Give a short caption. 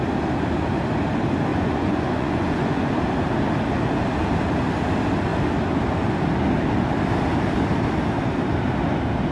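Ocean surf breaking below, mixed with wind on the microphone: a steady rush.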